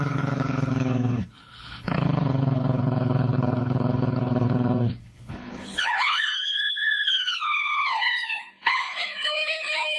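A man howls like a dog, two long low howls with a short break between them. Then a dog answers with a high-pitched howl that rises and falls, followed near the end by a steadier, held high howl.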